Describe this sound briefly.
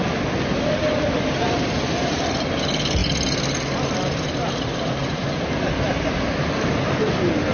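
A large bunch of bicycles riding past on a brick-paved street, with tyre and drivetrain noise mixed with the chatter of riders and onlookers.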